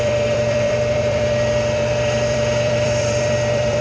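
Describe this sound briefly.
Tool post grinder running steadily at about 5,000 RPM with a steady whine, its thin wheel spinning free while the dresser is fed toward it a thousandth at a time and has not yet touched the wheel.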